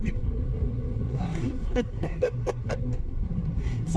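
Steady low road and engine rumble inside the cabin of a moving Honda Amaze, with brief laughter and voices near the middle.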